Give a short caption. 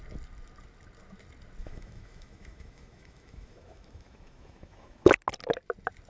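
Sea water sloshing and gurgling.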